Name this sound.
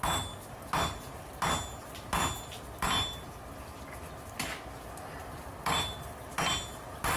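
hammer on anvil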